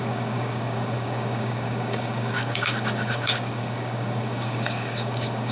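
Light clicks and taps from a makeup brush and eyeshadow palette being handled, a quick cluster about two and a half seconds in and a few fainter ones near the end, over a steady low hum.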